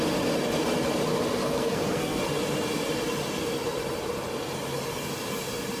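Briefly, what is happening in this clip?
An InterCity 225 train, with a Class 91 electric locomotive and its coaches, rolls along the platform and slows to a stop. The running noise and a low steady hum fade away as the train halts.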